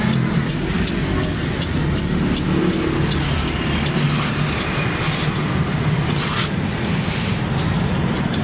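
Steady rumble of road traffic heard from inside a parked car.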